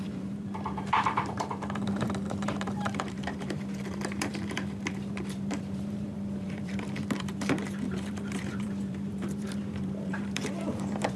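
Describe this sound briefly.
Small clicks and taps of hands handling a MacBook's plastic and metal parts as the display assembly and its cables are fitted into the bottom case.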